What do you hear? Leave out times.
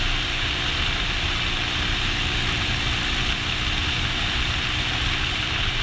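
Motorcycle engine running at a steady cruise, with no change in engine speed, under heavy wind rush on the action camera's microphone.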